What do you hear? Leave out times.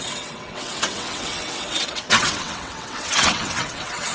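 Automatic crimped wire mesh weaving machine running: a continuous metallic clatter with sharp, irregularly spaced strikes over a steady mechanical noise.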